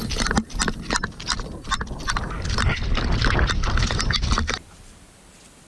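A Border Collie running through the forest with a camera strapped to its chest: quick paw footfalls and knocks of the camera mount over a low rumble, for about five seconds. The noise stops abruptly as the dog halts.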